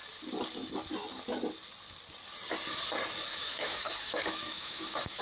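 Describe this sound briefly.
Chopped onion sizzling in hot oil in a steel pan, with a steady high hiss. A slotted metal spatula scrapes and clicks against the pan as the onion is stirred.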